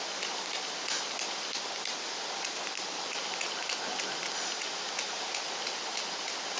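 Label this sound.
kitten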